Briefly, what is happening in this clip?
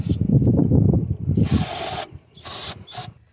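Aerosol can of carb and air intake cleaner spraying in short hissing bursts into the EGR ports on the intake manifold.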